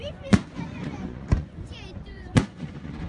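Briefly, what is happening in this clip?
Aerial firework shells bursting.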